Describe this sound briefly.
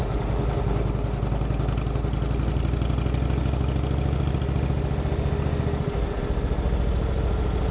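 Indian Chieftain's V-twin engine running as the motorcycle rides along, heard from a camera on the bike: a steady low engine sound mixed with wind and road noise.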